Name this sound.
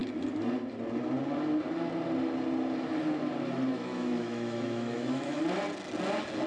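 race car engine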